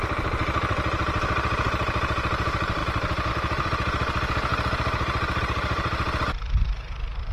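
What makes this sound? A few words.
ATV engine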